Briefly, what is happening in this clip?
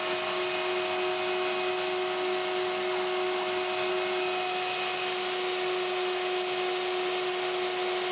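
CNC router's spindle motor running with a steady whine as its bit mills thin plywood, together with the hiss of a dust-extraction vacuum hose at the cutter.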